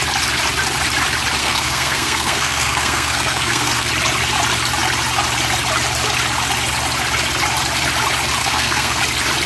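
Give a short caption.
Water jetting from a pond outlet and splashing steadily onto the surface of a koi pond, a constant, even rush.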